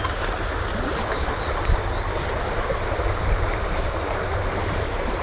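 Steady rush of a small stream's flowing water, with a low wind rumble on the microphone.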